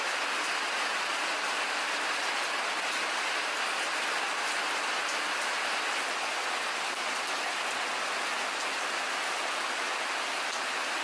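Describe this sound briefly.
Steady rain falling, an even hiss with scattered drips ticking.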